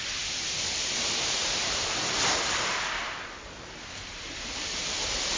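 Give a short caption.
Sea waves breaking on a beach of smooth, round pebbles (mongdol), with the stones clattering in the surf.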